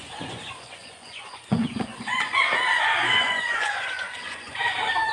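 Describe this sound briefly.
Chickens crowing and clucking, with several calls rising and falling.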